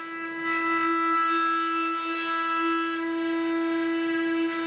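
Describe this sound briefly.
Spindle motors of a multi-head four-axis CNC wood router running at constant speed with a steady high-pitched whine.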